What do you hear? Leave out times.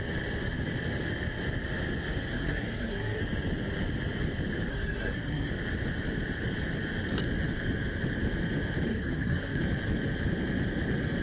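Moped's small two-stroke engine running steadily at riding speed, heard from an onboard camera with wind rush.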